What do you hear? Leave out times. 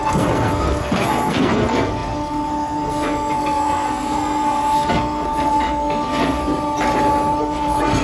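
Telehandler with a bale grab tearing open an alfalfa bale: a steady mechanical whine from the machine's engine and hydraulics, over the rustle of loose hay. Sharp knocks come now and then.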